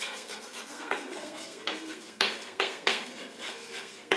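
Chalk writing on a blackboard: a string of short, sharp taps with light scratching strokes between them as letters are written.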